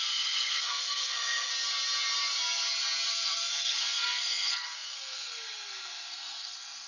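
Angle grinder with its abrasive disc grinding the paint off the steel top of a compressor tank: a steady high whine over the grinding noise of the disc on the metal. About four seconds in it is switched off and the motor winds down, its pitch falling.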